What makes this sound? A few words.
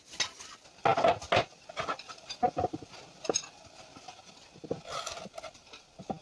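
power saw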